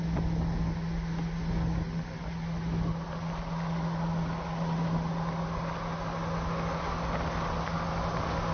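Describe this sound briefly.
Inside a vehicle's cabin at steady highway cruise: a constant low engine and exhaust drone with road and wind noise, unchanging throughout.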